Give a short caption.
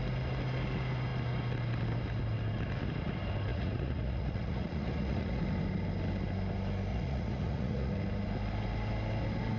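Race car engine running hard at racing speed, heard from a camera mounted on the car.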